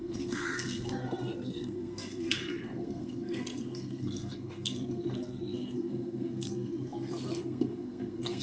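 Fingers mixing rice with thin chicken curry on a steel plate: soft wet squishes and small clicks, with chewing in between, over a steady low hum.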